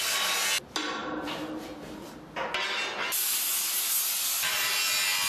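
Angle grinder grinding the edge of a steel plate, trimming it to fit. The noise drops out briefly about a second in and grows louder from about three seconds on.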